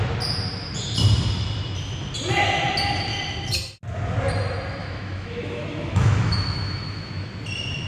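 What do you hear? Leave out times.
Basketball game on a hardwood gym floor: the ball bouncing, sneakers squeaking and players' voices, all echoing in a large hall.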